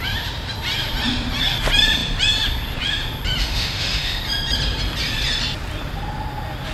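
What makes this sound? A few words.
animal calls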